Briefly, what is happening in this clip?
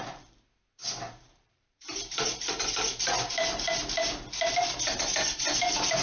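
3D-printed mini marimba struck rapidly by a robot's float-tipped mallets, playing a quick run of short pitched notes over a constant noisy mechanical clatter from the robot's arms.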